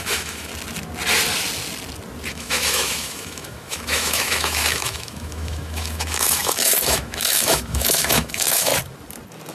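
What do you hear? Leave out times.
Slime being squeezed, stretched and poked by hand.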